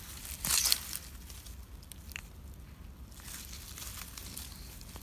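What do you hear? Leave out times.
Rustling and crackling of dry grass, stems and leaves as tortoises feed on a sprig of wild raspberries.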